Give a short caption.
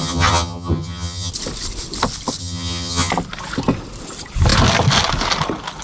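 Handling of a cast net in a small boat: irregular rustling and clicking of the net mesh and its weights, with knocks against the hull.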